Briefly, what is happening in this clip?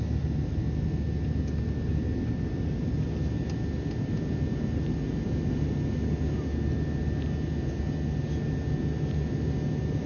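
Steady, loud cabin noise inside a Ryanair Boeing 737 climbing after takeoff: an even, deep rumble of the turbofan engines and rushing air, with a few faint steady tones above it.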